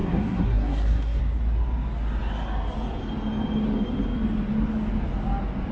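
Steady low rumble of road traffic, with a vehicle engine humming on one steady note through the second half. A few faint clicks come about half a second in.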